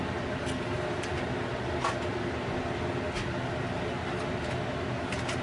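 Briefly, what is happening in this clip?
Cosori air fryer oven running with a steady fan hum, with a few light crinkles and ticks now and then as plastic film is peeled off a food tray.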